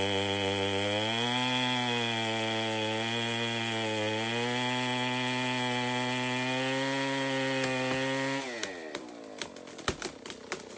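Chainsaw running hard through a large tree, its engine note sagging and recovering under load, then holding steady. About three-quarters of the way through, the engine note falls away and the saw stops, followed by a run of sharp clicks and cracks.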